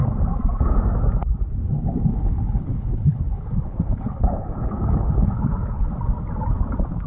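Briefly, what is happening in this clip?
Water rushing past a submerged camera as a snorkeller swims: a steady, muffled rumbling.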